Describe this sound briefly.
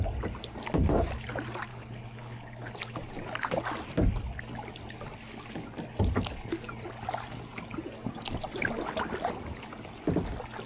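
Kayak paddle strokes on a river.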